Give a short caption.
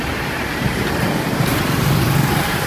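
Kubota M6040SU tractor's diesel engine running steadily under load while the tractor works a rear blade through loose soil.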